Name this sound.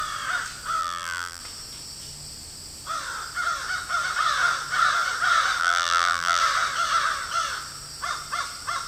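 animal call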